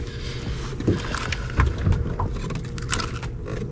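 Wind rumbling on the microphone of an open fishing boat, with water lapping at the hull and a few light knocks and clicks.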